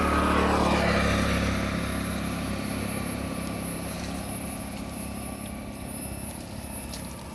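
A motor vehicle passing on the road: its sound swells to a peak about half a second in, drops in pitch as it goes by, then fades away slowly.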